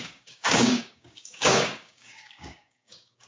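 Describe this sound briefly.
Packing tape being slit and torn off a cardboard shipping box.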